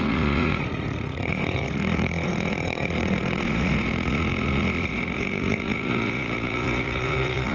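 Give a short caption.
Dirt kart engine under racing load, heard from on board, its pitch rising and falling several times as the kart accelerates and backs off around the track.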